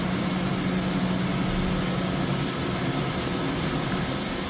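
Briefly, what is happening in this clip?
MultiCam CNC router running: a steady rushing noise from its air and dust-collection system.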